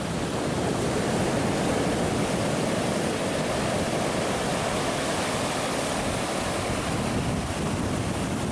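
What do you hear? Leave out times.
Ocean surf breaking and washing up a sandy beach in a continuous surging rush, with wind buffeting the microphone.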